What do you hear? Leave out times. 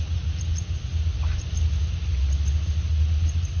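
Outdoor ambience.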